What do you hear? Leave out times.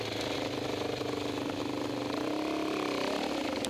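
Dirt bike engine running at low revs through a rough trail ride.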